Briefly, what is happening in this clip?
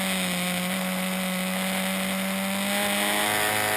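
On-board sound of a Swift SC92 Formula Ford 1600's 1.6-litre Ford Kent four-cylinder engine at racing speed, the pitch climbing steadily through the gears with sudden drops at each gear change and sinking as the revs come down for corners.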